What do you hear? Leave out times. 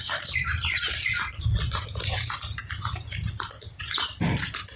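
Footsteps and small handling noises of someone walking with a phone across a dusty yard: many short scuffs and crackles.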